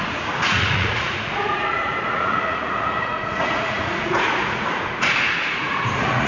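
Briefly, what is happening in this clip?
Ice hockey game heard from behind the net in an indoor rink: a steady din with faint distant shouts, broken by several sharp knocks of stick and puck.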